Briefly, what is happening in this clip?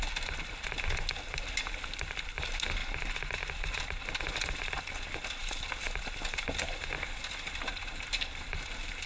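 Beta 300 RR two-stroke enduro dirt bike riding up a loose rocky trail: a steady low rumble under a dense, continuous clatter of sharp clicks from stones and the bike rattling over the rocks.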